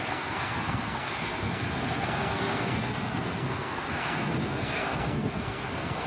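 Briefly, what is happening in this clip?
Airbus A330-200 airliner taxiing past, its twin turbofan engines running at taxi power with a steady jet rush.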